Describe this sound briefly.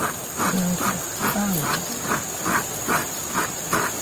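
Coconut being grated by hand on a metal coconut-scraper blade (kukur kelapa) fixed to a log.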